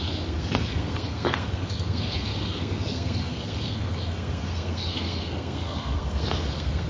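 Birds chirping again and again over a steady low rumble, with a couple of light knocks about half a second in.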